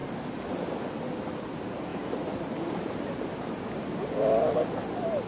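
Steady open-air background noise by a river. A short wavering call rises out of it about four seconds in.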